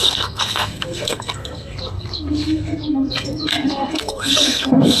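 Close-up mukbang eating sounds: a man chewing rice and pork blood curry eaten by hand, with irregular wet lip smacks and clicks and a longer chewing burst near the end.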